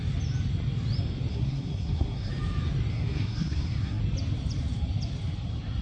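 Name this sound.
bird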